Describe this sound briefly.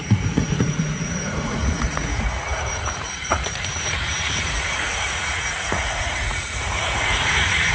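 00 gauge model GWR outside-framed 4-4-0 locomotive running along garden railway track.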